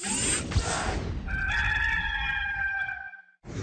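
Opening sting of a sports video: a rush of whooshing noise, then a rooster crowing once for about two seconds as it fades, and a short whoosh just before the picture flashes.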